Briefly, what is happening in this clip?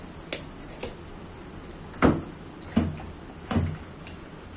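Knife work on raw chicken on a stainless steel table: about five short, sharp knocks and taps, spaced irregularly, over a faint steady hiss.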